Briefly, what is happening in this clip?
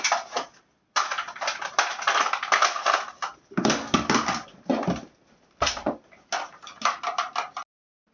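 Airsoft rifle being handled: dense runs of clicking, rattling and knocking from its plastic and metal parts, in several stretches broken by sudden silences.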